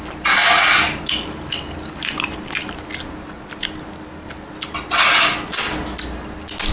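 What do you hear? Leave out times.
Close-up chewing of a handful of rice and fish: irregular wet mouth clicks and lip smacks, with a few short hissing breaths in between.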